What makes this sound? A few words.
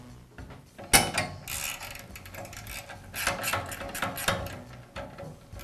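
ratchet wrench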